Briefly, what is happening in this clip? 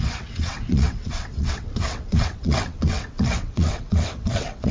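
The upper burr carrier of a G-64 single-dose coffee grinder being unscrewed by hand.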